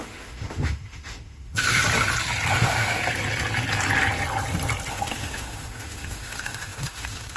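Hot spiced cooking water being poured off par-boiled basmati rice to drain it: a rush of pouring water starts suddenly about one and a half seconds in and slowly tapers off as the pot empties.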